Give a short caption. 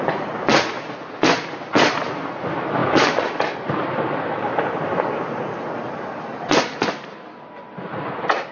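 Aerial fireworks shells bursting: a string of about a dozen sharp bangs over a continuous rumble.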